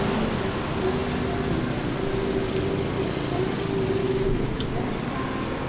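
Street traffic: car engines running with a steady hum, and a brief low thump about four seconds in.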